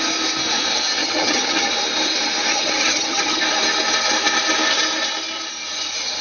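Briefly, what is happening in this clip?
Angle grinder with a cutting disc running and cutting into a heat-resistant fire brick: a steady whine with gritty grinding.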